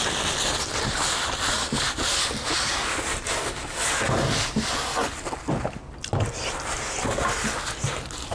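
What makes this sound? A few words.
paper napkin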